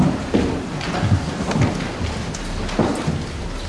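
Scattered knocks and thumps at irregular intervals, about five or six of them, over a low steady hum.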